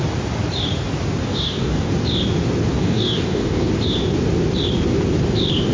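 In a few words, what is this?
bird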